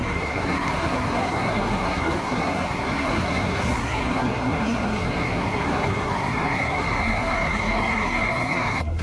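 Irish Rail InterCity diesel railcar moving along a station platform, a steady high-pitched wheel squeal over the rumble of the train. About eight and a half seconds in, the sound cuts to a steady low hum inside the carriage.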